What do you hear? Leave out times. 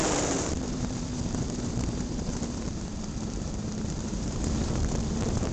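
Radio-controlled airplane's motor heard from on board in flight, its drone changing pitch with the throttle.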